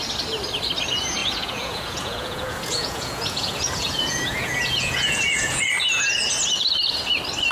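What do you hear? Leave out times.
Small songbirds twittering and chirping almost without pause, in busy runs of quick high notes mixed with a few longer held notes.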